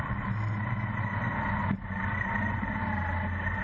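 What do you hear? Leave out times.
Onboard sound of a circle-racing boat's engine running hard over rushing water and spray.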